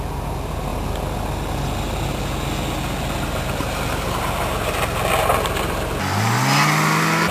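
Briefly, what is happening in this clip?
Low, steady drone of the DC-3's twin radial piston engines running at low power on the runway.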